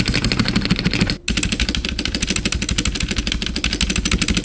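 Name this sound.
mechanical keyboard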